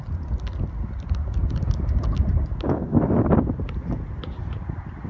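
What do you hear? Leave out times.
Wind buffeting the microphone, a rumble that comes and goes in gusts, with scattered clicks and knocks.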